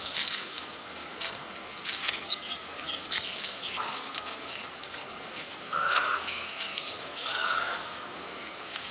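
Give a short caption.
Pocket knife scraping down a bull thistle stalk to strip off its spiny leaves, with gloved hands rustling through the plant in short, irregular strokes.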